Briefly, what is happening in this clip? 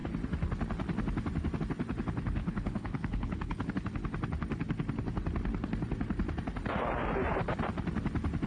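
DJI Phantom quadcopter's propellers and motors in flight, picked up by the onboard camera as a steady, fast buzz with wind buffeting.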